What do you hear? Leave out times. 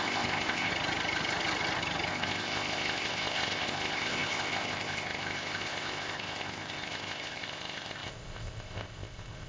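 Motor vehicle engines running steadily under a hiss.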